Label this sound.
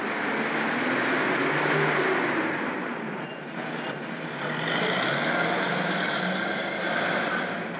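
bus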